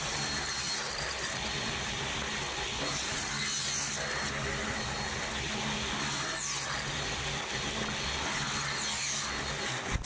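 Table saw running and ripping a thin strip off a wooden block fed along the fence: a steady, loud blade-and-motor noise with a low hum underneath.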